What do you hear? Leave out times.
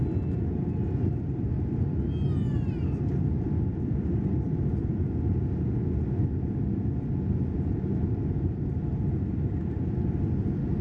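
Cabin noise inside a Boeing 787 Dreamliner on the runway: a steady loud rumble from the engines and the airframe, with a faint steady whine.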